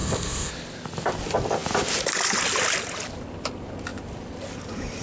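Knocks and clicks of a landed pollack and fishing tackle being handled aboard a small boat, loudest with one sharp click about two and a half seconds in, over a low wash of water and wind.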